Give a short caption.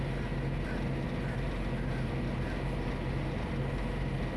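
Friendship Boat's engine running with a steady low drone.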